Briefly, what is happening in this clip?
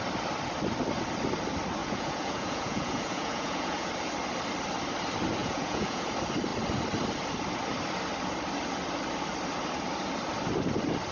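Cruise ship under way at sea: the steady rush of its churning wake together with the ship's running hum, and wind buffeting the microphone a few times.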